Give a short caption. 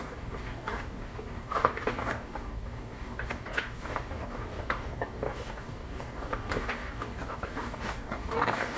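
Handling noise from a silicone placemat and its zippered carry bag being moved about on a desk: irregular light clicks, taps and rustles.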